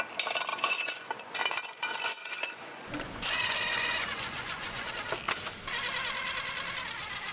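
Metal clinks of bolts and tools on a bare engine cylinder head, then, about three seconds in, a cordless power driver spinning a long socket extension to run down the cylinder head bolts. It runs in two spells with a short break midway.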